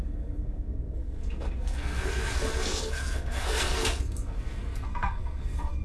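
Water running from a bathroom sink tap for about two seconds, followed by a few small knocks at the basin.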